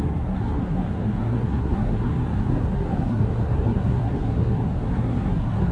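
Steady low rumble inside the cab of a 2017 Ford F-250 Super Duty with the 6.7-liter Power Stroke turbo diesel, cruising at highway speed: engine, tyre and wind noise together.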